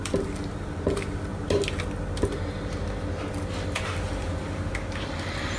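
Silicone spatula scraping a glass mixing bowl, with a handful of short, faint taps and soft squelches as the last of a wet feta-and-egg filling is scraped out.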